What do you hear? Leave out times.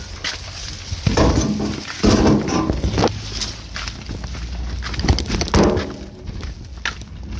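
A loaded wheelbarrow being pushed along, its wheel and metal frame rattling with irregular clicks and knocks, with footsteps.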